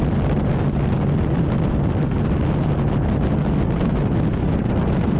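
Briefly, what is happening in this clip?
Wind rushing over the microphone of a moving Gatoma 200 motorbike, with the bike's engine running steadily underneath at cruising speed.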